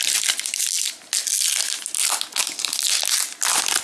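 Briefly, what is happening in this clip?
A trading-card booster pack's foil wrapper crinkling and being torn open.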